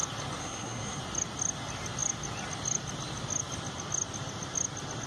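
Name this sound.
insect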